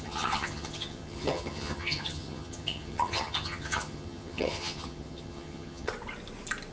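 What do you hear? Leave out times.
Milk mixture scooped from a stainless steel bowl with a plastic measuring cup and poured into plastic cups: irregular light taps and clinks of the cup against the bowl, with dripping and splashing liquid.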